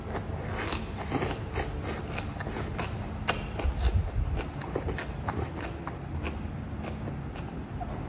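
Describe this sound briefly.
Close-up mouth sounds of someone eating stir-fried greens and rice: slurping strands in and chewing, with irregular wet clicks and smacks throughout.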